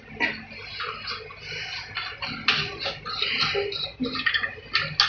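Irregular light plastic clicks and scrapes as the white plastic inlet valve of a Jaquar concealed flush cistern is handled and its threaded parts are turned to open it.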